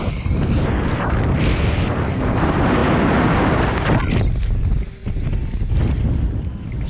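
Loud, gusty wind rushing over the microphone of a paraglider in flight, the rush of the airflow at flying speed. It eases for a moment just after five seconds in.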